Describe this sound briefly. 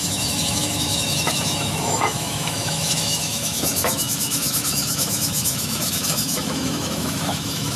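Hand scraping and scrubbing of a rusted, wet Honda CG 125 motorcycle silencer and its heat shield: a steady rasping rub with a few sharp metallic clicks and knocks now and then.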